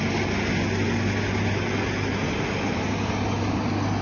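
Heavy diesel engine running with a steady, low drone.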